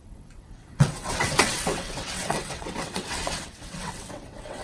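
Plastic bubble wrap and a cardboard box rustling and crackling as a boxed Funko Pop is pulled out of a shipping box. It starts with a knock about a second in and fades near the end.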